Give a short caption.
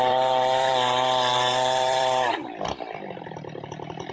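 Husqvarna 390XP two-stroke chainsaw with a 28-inch bar and ripping chain, held at full throttle while ripping lengthwise through a Douglas fir log in a chainsaw mill.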